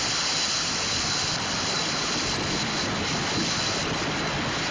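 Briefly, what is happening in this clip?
Homemade ATV-powered paddle boat under way: a steady, loud rush of churned and splashing water with the ATV engine running underneath.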